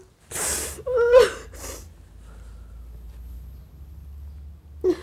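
A crying woman blows her nose into a tissue twice in quick succession, with a short whimpering sob between the blows, in the first two seconds; after that it is quiet.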